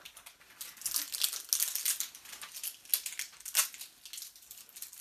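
Plastic packaging crinkling and crackling in quick, irregular bursts as hands work at a small packet to try to open it.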